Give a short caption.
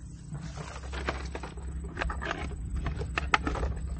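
Close rustling and crackling of rice stalks and grass with splashing in shallow paddy water as hands search the bank for freshwater crabs, mixed with clicks and crinkles of a plastic bottle being handled.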